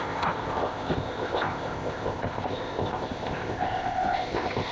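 Railway passenger coaches rolling past at close range, their steel wheels clicking and knocking irregularly over the rail joints under a steady rumble, with a short thin squeal about four seconds in.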